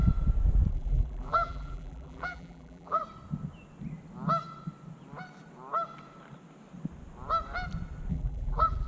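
A goose honking over and over, about a dozen short calls, some in quick pairs. A low rumble sits under the calls at the start and again near the end.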